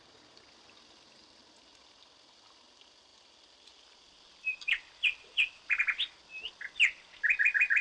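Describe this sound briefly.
Metal spatula scraping and squeaking against a metal cooking pot as braised chicken and soaked mung dal are stirred.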